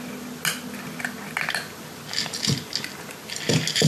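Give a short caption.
A kitten crunching dry cat kibble: faint crunches in short clusters, with a few sharp clicks between them.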